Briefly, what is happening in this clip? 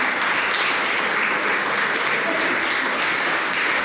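Audience applauding steadily.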